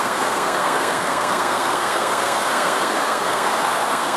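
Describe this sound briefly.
Tall waterfall falling down a rock gorge, heard close to its base: a loud, unbroken rush of water.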